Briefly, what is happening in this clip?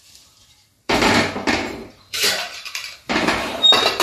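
Stainless steel pressure cooker lid being fitted and closed on the pot: a run of metal clatters and scrapes.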